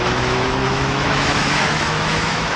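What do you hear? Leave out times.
Motorcycle ridden at speed: heavy wind rush over the microphone, with the engine note climbing and dropping several times as the rider accelerates, eases off and changes gear.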